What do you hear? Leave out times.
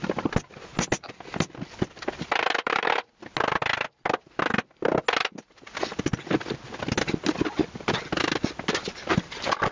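Irregular wooden knocks, clunks and scrapes as a tight hardwood shelf is wiggled and pried loose from its slots in a timber cabinet carcass and pulled out.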